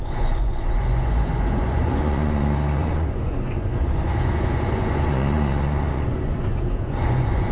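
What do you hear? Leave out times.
John Deere S680 combine running steadily under load while harvesting corn, a constant low engine and machinery drone.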